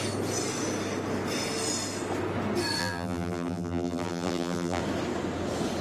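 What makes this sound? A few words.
train wheels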